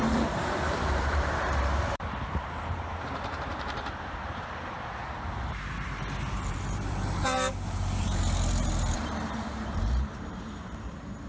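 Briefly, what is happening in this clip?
Heavy diesel trucks, a semi tractor and dump trucks, running on their engine compression brakes (Jake brakes): a loud, low, rapid rattle with road traffic underneath. The sound changes abruptly several times as one truck gives way to the next.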